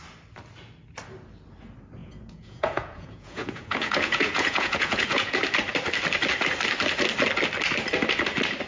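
Knife chopping on a cutting board: a fast, even run of strokes lasting about five seconds, starting a little before halfway. A single sharp knock comes a second or so earlier.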